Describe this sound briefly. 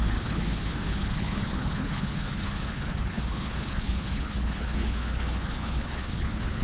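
Road traffic on a town street: cars passing, with a steady low rumble underneath.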